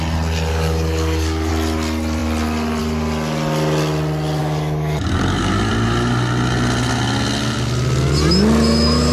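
A light propeller plane's piston engine running steadily for about five seconds. It then gives way abruptly to a Whipple-supercharged car engine, which idles and then revs, rising in pitch near the end with a high whine above it.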